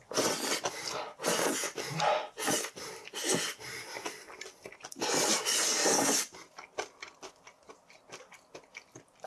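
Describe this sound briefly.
A person slurping saucy Chapagetti-and-cheese ramen noodles straight from a raised plate.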